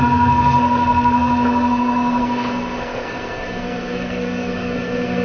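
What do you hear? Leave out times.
Layered sustained drone tones.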